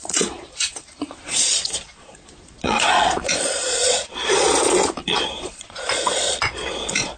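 Close-up eating sounds of people eating rice and fish soup by hand: wet chewing, lip smacks and clicks, with short sharp breaths and slurps in between.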